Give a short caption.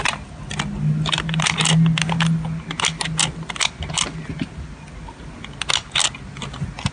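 Sharp plastic clicks and snaps from a Kamen Rider Ghost DX Eyecon toy being worked by hand.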